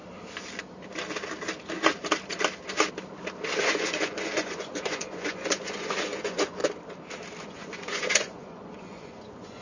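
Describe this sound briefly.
Ice and a straw rattling and clicking in a paper fountain-drink cup with a plastic lid as the drink is stirred and shaken, working the ice down to the bottom.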